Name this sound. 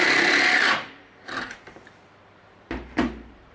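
jigsaw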